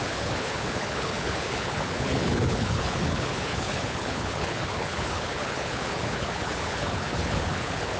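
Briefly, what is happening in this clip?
Steady heavy rain with distant rolling thunder.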